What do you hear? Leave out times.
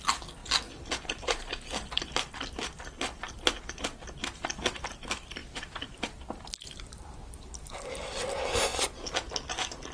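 Close-miked chewing of spicy bibimbap mixed with crisp raw radish salad and spring cabbage kimchi: dense crunching and wet chewing throughout, with a few louder moments.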